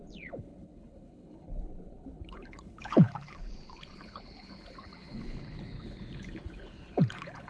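Weddell seals calling underwater. Three quick chirps each sweep steeply down in pitch, the loudest about two and a half seconds in, and a long high whistle falls slowly in pitch through the second half.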